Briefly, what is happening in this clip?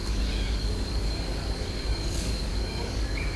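Forest ambience: a steady, high-pitched insect drone over a low rumble.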